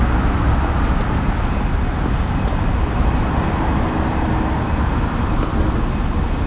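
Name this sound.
traffic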